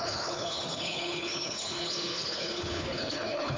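Basketball game in a large echoing sports hall: sneakers squeaking sharply on the court floor many times over, and the ball thudding on the floor a couple of times near the end.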